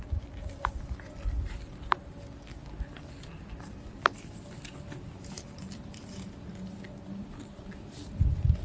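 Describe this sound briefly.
Sheep grazing close by: faint crunching and tearing of grass as they bite.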